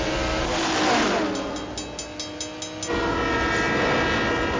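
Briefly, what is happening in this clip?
Film sound of a Dodge Charger and a Toyota Supra racing, engines running hard.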